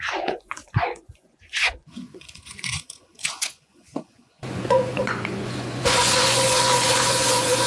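Plastic piping bag full of batter crinkling and squishing as it is filled and handled. From about four and a half seconds in, a steady hiss with a faint hum takes over and grows louder about five and a half seconds in.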